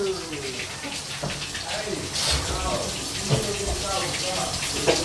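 Shower running: water spraying from the head onto a tiled stall in a steady hiss that grows louder about two seconds in. A voice speaks briefly at the start.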